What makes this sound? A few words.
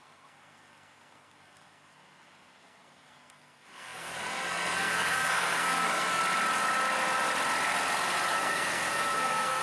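tractor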